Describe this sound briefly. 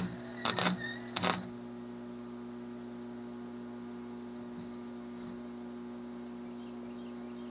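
Small flux-core MIG welder (MIG 100) striking an arc on galvanized steel tube in about six short crackling bursts, over the welder's steady hum.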